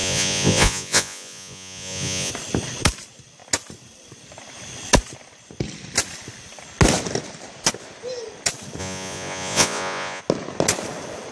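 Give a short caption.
Consumer fireworks going off.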